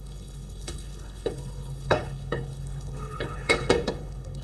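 Butter sizzling as it melts and bubbles in a nonstick frying pan, with several light clicks and scrapes against the pan, the loudest a few near the end.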